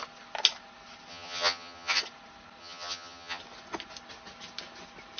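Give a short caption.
Ceramic subway tiles clinking and clacking as they are handled, set against one another and pressed onto the wall. About a dozen short, sharp clicks come at uneven intervals over a faint steady hum.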